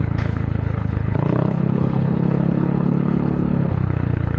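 Motorcycle engine running under way, heard from the bike itself with road and wind noise, its note shifting about one and a half seconds in and again near four seconds as the throttle changes.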